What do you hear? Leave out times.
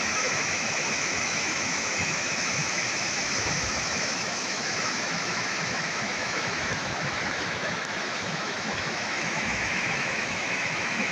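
Swollen, fast-flowing river rushing over rocks as white water, a steady, unbroken rush of water.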